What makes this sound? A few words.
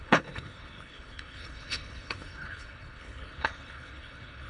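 camping stove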